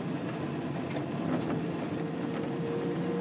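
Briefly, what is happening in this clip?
Busy street ambience: a murmur of voices without clear words, over the rumble and clatter of traffic.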